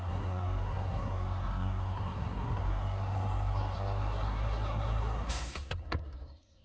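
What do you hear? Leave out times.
Tractor engine running steadily with a low hum.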